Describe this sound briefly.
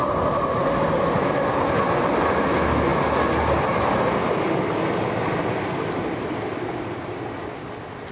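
Class 185 diesel multiple unit passing on the line.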